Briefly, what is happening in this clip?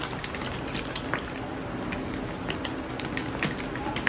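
A sealed plastic cup of boba milk tea being handled and shaken by hand.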